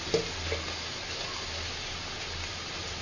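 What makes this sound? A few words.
frying rice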